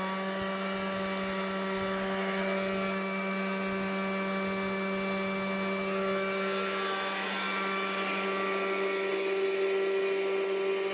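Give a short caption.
Fuji Paudal sample mill (fine pulverizer) switched on.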